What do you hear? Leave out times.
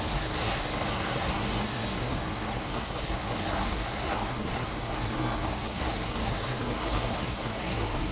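Steady loud roar of a glass furnace and its burners and blowers in a glassworks hot shop.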